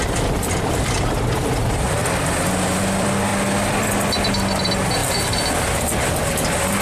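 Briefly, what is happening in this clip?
Vehicle engine and tyre noise heard from inside the cab while driving up a steep, ribbed concrete road. It is a steady rumble.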